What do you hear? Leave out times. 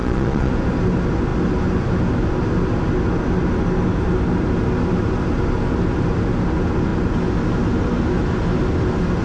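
Steady flight-deck noise of a Gulfstream G650 business jet descending on approach: a constant rush with a low hum and a few faint steady tones underneath.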